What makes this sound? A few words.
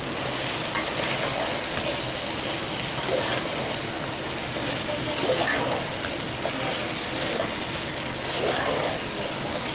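frying food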